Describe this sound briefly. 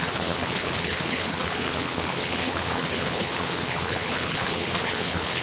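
Engine of a small wing-in-ground-effect craft running steadily at speed, mixed with heavy wind rush over the open cockpit and microphone.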